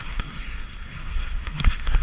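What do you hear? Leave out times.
Mountain bike descending a dirt and rock trail: wind buffeting the microphone with a heavy, fluctuating rumble, tyres rolling over dirt and stones, and the bike knocking and rattling over bumps throughout.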